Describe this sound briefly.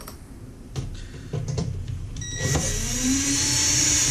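Cordless drill/driver backing out screws from a toaster oven's case. After a few light clicks.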